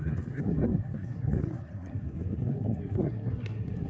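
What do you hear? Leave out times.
Dogs chasing and play-fighting on dry dirt, their paws thudding unevenly.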